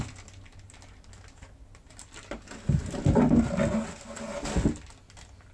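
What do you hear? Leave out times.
Cardboard shoebox and lid being handled, with a few loud knocks and bumps.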